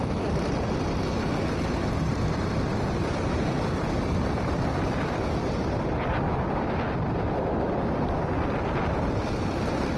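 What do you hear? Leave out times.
Steady rush of wind buffeting the microphone, with the running noise of the open vehicle being ridden beneath it.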